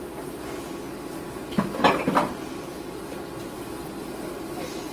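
Dishes and utensils clattering against each other in a kitchen sink during hand washing, a short burst of clinks about two seconds in, over a steady low background hum.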